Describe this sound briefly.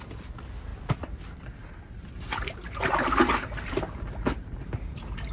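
Water sloshing and splashing in an ice-fishing hole as hands work in it, in a few irregular bursts.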